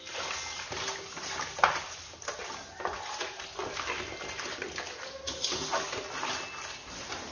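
Hands rubbing and squeezing skinned frogs with salt in a large aluminium basin: wet squelching with irregular clicks and knocks of flesh and fingers against the metal, two sharper knocks about one and a half seconds in and near the end.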